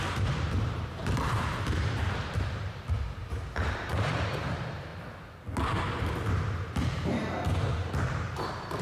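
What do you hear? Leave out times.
Basketball bouncing on a hard gym floor.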